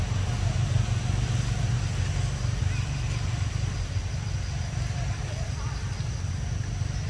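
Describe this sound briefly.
A low, steady outdoor rumble that flickers constantly, with no clear event standing out.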